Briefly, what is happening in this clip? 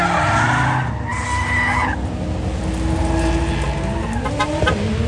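Drift cars sliding sideways: engines revving up and down over continuous tire squeal.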